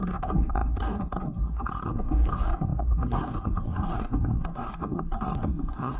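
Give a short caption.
Hand socket ratchet wrench backing out a transmission mounting bolt on a lawn tractor frame.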